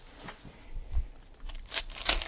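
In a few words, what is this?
foil wrapper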